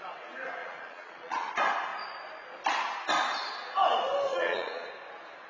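Handball rally: a rubber handball is slapped by hand and hits the front wall, giving four sharp smacks in two close pairs that echo around a large hall. Men's voices follow near the end.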